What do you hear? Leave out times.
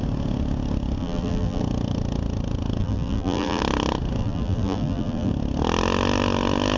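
Kawasaki KLR650's single-cylinder four-stroke engine running under throttle on the move, including through a wheelie.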